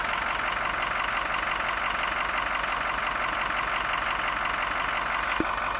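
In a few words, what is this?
diesel engine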